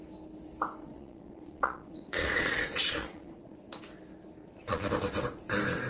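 Metal screw cap of a green glass soju bottle being twisted open: two light clicks, then two bouts of scratchy crackling as the cap is forced round.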